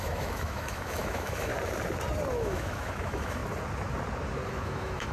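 Steady wind rush on the microphone over lapping shallow water, with dogs splashing through the shallows. A brief falling squeal comes about two seconds in, and a quick run of sharp clicks near the end.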